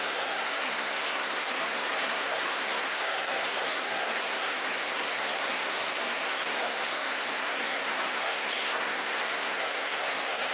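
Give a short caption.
Steady rain: an even hiss of falling rain with scattered close drops ticking now and then.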